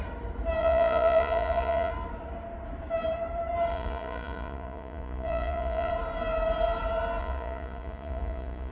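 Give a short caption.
Locomotive air horn sounding a series of held blasts of a multi-note chord.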